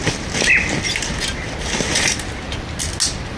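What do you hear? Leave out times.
Scattered light rustling and clicking, with short chirps now and then over a faint hiss.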